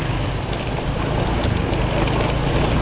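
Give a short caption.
Motorcycle engine running steadily at low road speed, with wind buffeting the microphone.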